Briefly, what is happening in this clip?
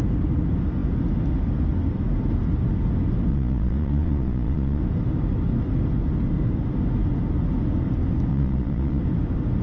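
Steady cabin roar inside a Boeing 757-300 in flight, heard from a window seat over the wing: a constant low rumble of engine and airflow noise with no change in pitch or level.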